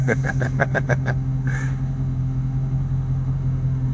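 The 6.4-litre HEMI V8 of a 2020 Dodge Charger Scat Pack idling, heard inside the cabin as a steady low hum. A quick run of laughter comes over it in the first second and a half.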